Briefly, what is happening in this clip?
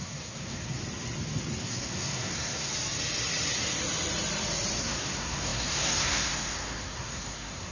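Steady rain falling and hissing.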